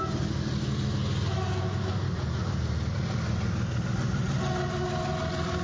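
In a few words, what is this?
freight train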